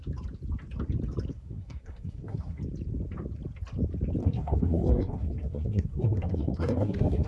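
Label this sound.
wind and water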